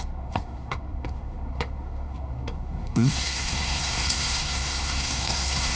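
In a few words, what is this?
footsteps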